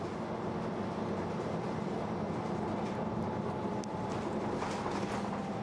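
Dennis Arrow double-deck bus under way, heard from inside the lower deck: steady engine and running rumble with a faint whine from its ZF automatic gearbox, slowly dropping in pitch. A single sharp click about four seconds in.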